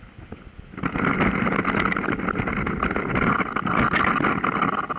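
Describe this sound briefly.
Small motor and propeller of a Mosquito NRG powered hang-glider harness running steadily, mixed with wind rush.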